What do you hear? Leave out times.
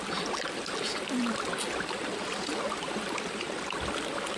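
Shallow creek water running steadily over rocks. A few sharp clicks stand out above it.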